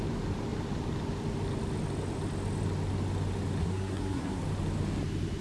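ES2G Lastochka electric multiple unit approaching: a steady low hum over an even rumbling noise.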